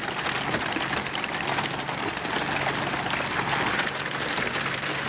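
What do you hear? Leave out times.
Pole-and-line fishing boat's engine running under a loud, steady hiss of splashing spray water, with scattered wooden knocks as hooked fish are flipped onto the deck.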